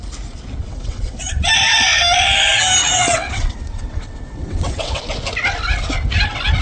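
A rooster crows once, about one and a half seconds in, for about a second and a half. Fainter bird calls follow in the second half.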